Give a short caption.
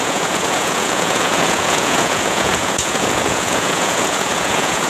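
Heavy rain falling steadily, an even hiss of rain on the ground and surfaces.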